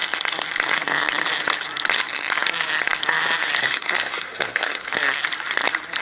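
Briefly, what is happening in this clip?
Rustling and crackling of leaves, bark and clothing rubbing close to the microphone as a climber moves up a tree, with many small clicks and snaps.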